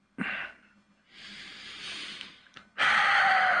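A man breathing audibly close to a microphone: a short sharp intake about half a second in, a longer softer breath out, then a loud heavy sigh in the last second.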